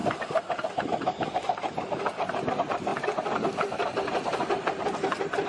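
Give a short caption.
Two 15-inch-gauge miniature steam locomotives working a train past at close range, their exhaust chuffing.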